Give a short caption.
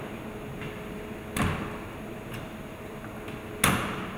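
Stainless steel agitator seal parts and seal housing knocking lightly against each other as they are fitted by hand.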